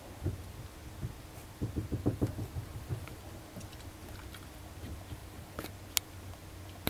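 Newborn Cavalier King Charles Spaniel puppies and their mother shifting about on a towel: faint soft rustles and low thumps, with a quick cluster of them about two seconds in. A few sharp clicks come near the end.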